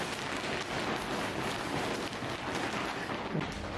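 A steady crackling hiss of noise, fairly loud, that starts abruptly and holds evenly throughout.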